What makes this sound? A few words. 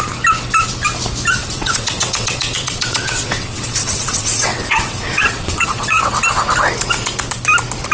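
puppy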